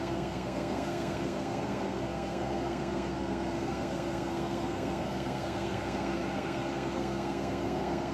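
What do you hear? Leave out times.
JCB backhoe loader's diesel engine running steadily with a constant low hum while the machine works in mud.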